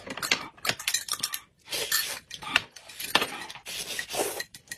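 Eating sounds: noodles slurped noisily in several bursts, with utensils clicking and clinking against a plate and a glass cup.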